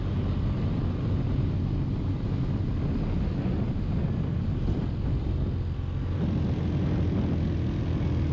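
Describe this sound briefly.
Motorcycle engine running at a steady pace with wind and road noise, heard from on the bike while riding.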